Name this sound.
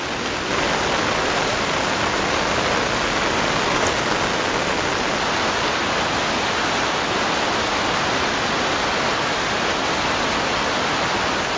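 rain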